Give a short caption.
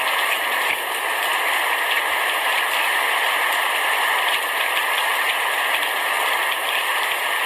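Heavy rain shower falling on a roof: a steady dense hiss of countless drops.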